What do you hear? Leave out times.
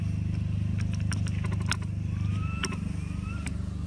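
Steady low mechanical hum.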